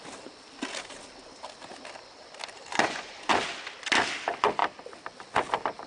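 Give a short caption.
Irregular knocks and chops of a tool striking wood, in scattered clusters of sharp strikes, over a steady high-pitched whine.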